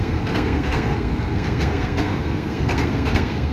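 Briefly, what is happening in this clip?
Passenger train crossing a steel truss railway bridge: a steady rolling noise of wheels on rails.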